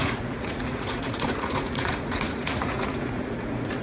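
Scissors snipping open a vacuum-sealed plastic bag of frozen links: a run of small irregular clicks and crinkles of plastic.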